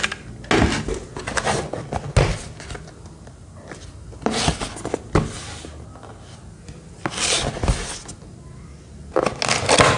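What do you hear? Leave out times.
Hands handling plastic and cardboard: scattered knocks and scrapes as a small plastic fan and its cardboard box are moved and opened.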